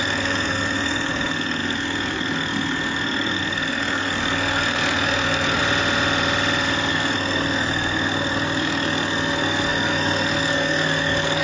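Truck-mounted piston air compressor running steadily with a high-pitched whine over its motor hum. It starts abruptly and cuts off suddenly near the end.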